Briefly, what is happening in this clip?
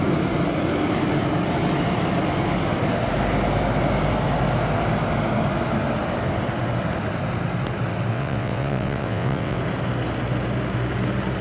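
Scania fire engine's diesel engine running as the truck pulls out and drives away, with no siren.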